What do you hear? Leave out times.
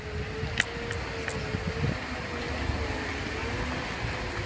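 Cat M315D wheeled excavator, rebuilt as a UNAC rail machine, running its diesel engine and hydraulic drive as it rolls slowly: a steady low engine rumble with a whine that wavers slightly in pitch.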